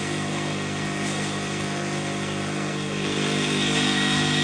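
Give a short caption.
Hot air rework station's blower running steadily, a hum of several steady tones with an airy hiss.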